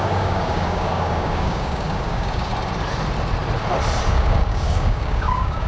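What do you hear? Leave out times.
Heavy construction machine's diesel engine running steadily.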